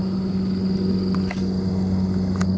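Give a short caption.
An insect trilling one steady high note, over a steady low hum.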